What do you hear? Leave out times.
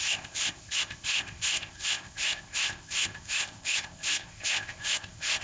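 Socket ratchet clicking as a bolt is run in on a Ford F150's front brake caliper.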